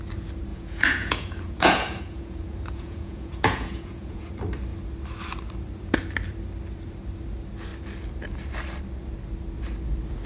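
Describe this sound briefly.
Plastic container handling with scattered sharp clicks and knocks, and a few short hissing rustles as sprinkles and glitter toppings pour into a glass dish, over a faint steady hum.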